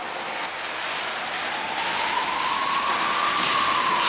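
Steady hiss of room noise in a large church, slowly growing a little louder, with one faint tone gliding slowly upward in pitch.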